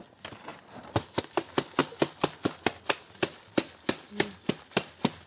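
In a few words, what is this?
clay pot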